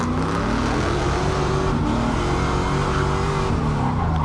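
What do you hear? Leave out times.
LS V8 engine of an E36 BMW drift car revving up and down again and again through a drift run, over the noise of tyres skidding and squealing.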